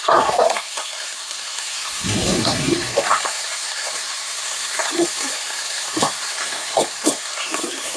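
Shredded chicken frying in hot olive oil in a pan: a steady sizzle with scattered pops and crackles, a louder burst just after the start and a brief low rumble between two and three seconds in.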